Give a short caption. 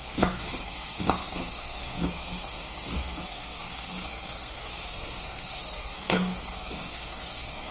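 Kitchen knife chopping collard greens on a cutting board.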